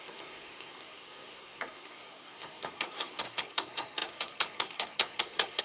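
A rapid run of sharp taps on a small plastic plant pot holding coconut husk chips, about five a second from about two and a half seconds in and growing louder, after a single click about one and a half seconds in.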